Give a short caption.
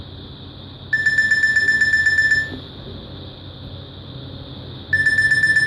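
Nokia 5200 mobile phone's alarm clock tone.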